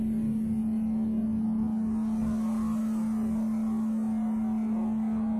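Ambient meditation-style drone track: one loud steady tone held unchanged over a dense, rushing and swirling noise bed.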